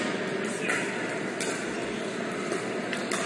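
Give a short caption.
Pickleball rally in a large indoor hall.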